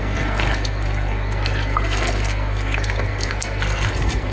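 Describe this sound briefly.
Water trickling and splashing in a plastic basin as horseshoe crab pieces are rinsed by hand and lifted out dripping. Scattered sharp clicks.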